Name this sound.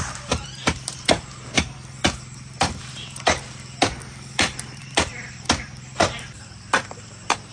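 knocking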